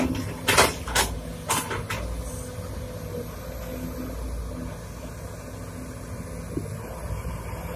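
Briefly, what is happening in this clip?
Sumitomo SH210 hydraulic excavator's diesel engine running steadily.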